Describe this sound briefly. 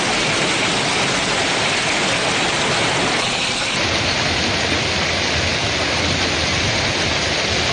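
Heavy rain mixed with hail pouring down, a dense steady hiss.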